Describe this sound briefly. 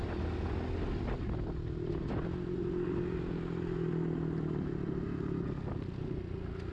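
Pit bike engine under way, its pitch rising as the throttle opens and dropping off again, over and over as the rider accelerates and backs off around the track.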